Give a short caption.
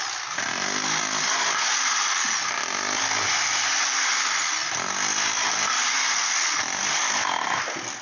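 Electric demolition hammer chiseling through a concrete floor, loud and continuous in several long runs with short pauses between them.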